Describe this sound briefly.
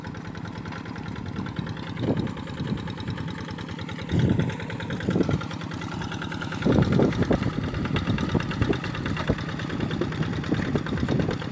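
Single-cylinder Kubota RD85 diesel engine of a two-wheel hand tractor running steadily while the tractor works through flooded paddy mud. It grows louder as the tractor comes closer, with a few brief louder rushes of noise.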